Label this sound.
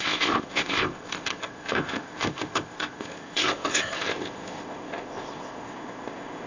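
cordless drill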